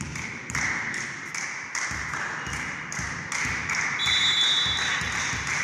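A referee's whistle blows once, briefly, about four seconds in, during a volleyball match in a sports hall. Irregular sharp taps and knocks run throughout, over the hall's steady hiss.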